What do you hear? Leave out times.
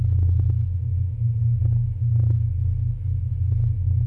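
A ferry's diesel engines running with a steady low rumble, with occasional knocks and clatter over it.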